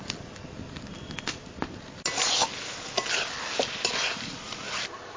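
A few sharp crackles from a wood fire, then, about one and a half seconds in, chicken pieces in masala sizzling in a kadai as a spatula stirs and scrapes them. The sizzle cuts off suddenly near the end.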